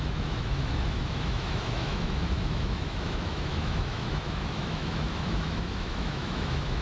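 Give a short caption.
Ocean surf breaking, with wind rumbling on the microphone.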